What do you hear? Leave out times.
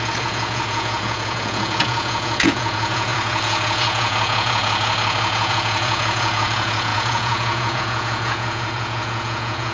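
International 4300 ambulance's diesel engine idling steadily, with a few sharp clicks and knocks from compartment latches and doors being worked.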